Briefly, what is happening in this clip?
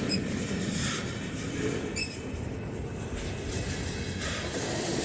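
Freight train's cars rolling past close by.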